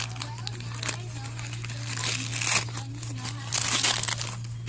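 Wrapping paper being crumpled and torn by hand, in irregular rustling bursts that are loudest about two and four seconds in.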